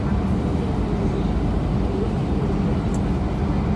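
Airbus A320 cabin noise while taxiing: a steady low rumble of the engines at taxi power and the wheels rolling on the taxiway.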